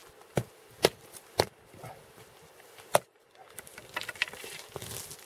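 Repeated sharp chopping blows, four about half a second apart and a fifth a second and a half later, typical of an ice chisel breaking the ice out of a frozen-over fishing hole. The blows are followed by a softer rustling scrape.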